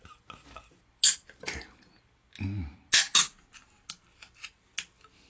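Aluminium beer can being opened by its pull tab: a sharp crack about a second in with a short hiss, then two more loud cracks close together around three seconds in, followed by a few light clicks.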